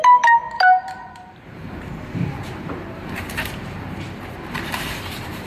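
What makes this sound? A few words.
label reel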